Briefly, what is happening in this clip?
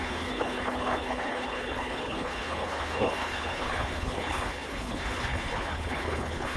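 Pressure washer running steadily: an even motor hum under the hiss of the water jet spraying into the car's engine bay.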